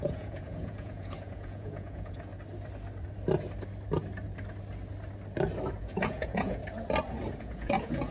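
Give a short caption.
Pigs in a farrowing pen grunting.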